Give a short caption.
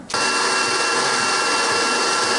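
A couple of light wooden knocks.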